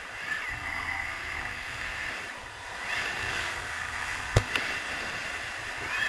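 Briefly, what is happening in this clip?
Steady rush of wind over the camera microphone in paragliding flight, with faint tones that waver in pitch and a few sharp clicks.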